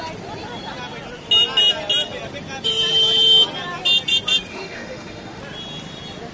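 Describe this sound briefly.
Busy street noise with a crowd's voices and several short vehicle horn honks.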